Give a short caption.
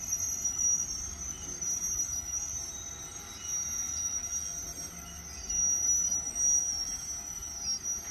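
Freight train of loaded stone hopper cars and boxcars rolling past, its steel wheels squealing in a steady high-pitched whine over a low rumble.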